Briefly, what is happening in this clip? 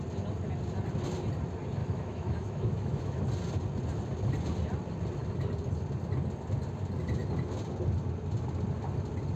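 Inside a moving Volvo B9TL / ADL Enviro400 double-decker bus: the 9.4-litre six-cylinder diesel and road noise make a steady low hum.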